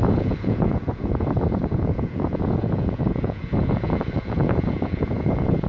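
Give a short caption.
Wind buffeting the microphone: a loud, uneven, fluttering rumble, with a faint steady high tone beneath it.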